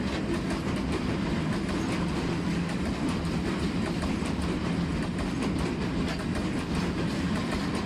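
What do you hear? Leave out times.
A freight train's loaded wagons rolling past close by at speed: a steady, loud rumble of steel wheels on rail, with frequent clicks over the rail joints.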